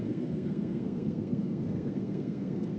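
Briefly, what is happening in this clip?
Steady cabin noise inside a Boeing 737-500 in descent: the hum of its CFM56-3 turbofan engines and the rush of air past the fuselage, heard by a window beside the engine.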